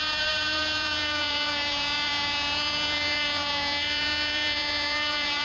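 Cox TD .049 two-stroke glow engine on a control-line model plane running flat out in flight: a high, steady buzz whose pitch wavers slightly as the plane circles, changing pitch just before the end.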